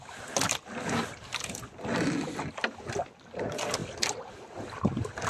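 Small wooden outrigger fishing boat drifting at sea: wind and water against the hull, broken by scattered knocks and clatter about once a second.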